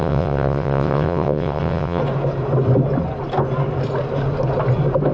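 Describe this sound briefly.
Onboard an unlimited hydroplane: its turbine engine drones steadily at a low pitch under a constant rush of water and wind noise on the microphone.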